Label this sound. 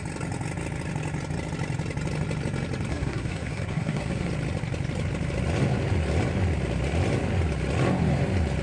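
outboard motor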